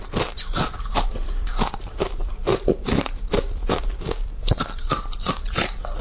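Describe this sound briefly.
Hard frozen ice being bitten and chewed close to a clip-on microphone: a dense, continuous run of crisp crunches and crackles as the pieces break up between the teeth.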